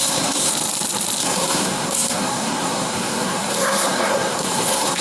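Small hobby micro servo faintly buzzing and chattering as its output arm is forced by hand, with a short motor whine about three and a half seconds in. The servo jitters instead of holding its position, which the owner suspects comes from running it on a 6.1-volt pack, above its rated voltage.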